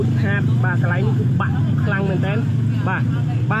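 Voices talking throughout over a steady low drone.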